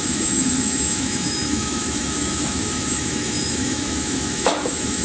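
Steady background hiss and rumble, with one faint short knock about three-quarters of the way through as the cone of smelting slag is set down in a steel pan.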